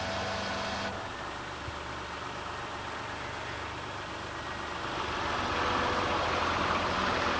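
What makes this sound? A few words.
truck engine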